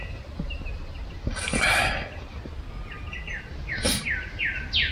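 Birds calling faintly, among them cockatoos: a few thin chirps, a harsh noisy screech about two seconds in and another around four seconds, and a quick run of short falling whistled notes in the second half.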